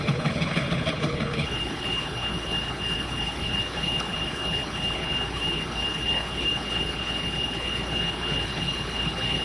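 A sewing machine stitches through vinyl and canvas for about two seconds. Then a steady high-pitched whine over a low hum takes over: the motors of a sail-cutting plotter running in the background.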